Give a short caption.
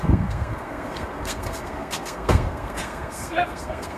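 Hydraulic walking-floor drive of an aggregate trailer running.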